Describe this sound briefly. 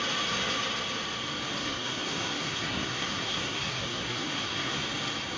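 Hwacheon twin-spindle, twin-turret CNC lathe running in cycle.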